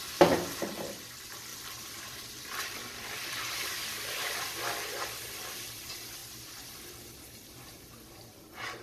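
Semolina sizzling as it fries in hot ghee in a non-stick pot, stirred with a wooden spatula. A sharp knock about half a second in is the loudest sound, and a few scraping stirs come near the end.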